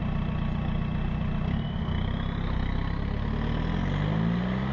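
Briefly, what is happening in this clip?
A 2003 VW Jetta TDI's straight-piped 1.9 L four-cylinder turbodiesel idles.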